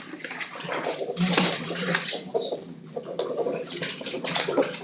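Sheets of paper rustling and shuffling on a meeting table, in irregular bursts.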